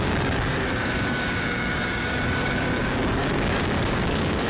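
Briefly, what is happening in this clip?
Electric motor and propeller of a Hawk Sky RC plane, carried on board, running with a steady whine under heavy wind rush on the microphone.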